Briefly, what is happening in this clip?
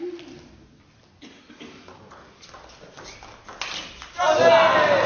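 Table tennis rally in a quiet hall: a short series of sharp clicks from the ball striking bats and table.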